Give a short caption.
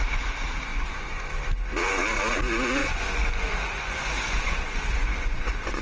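1996 Honda CR500 500cc two-stroke motocross engine being ridden hard, heard from the rider's helmet.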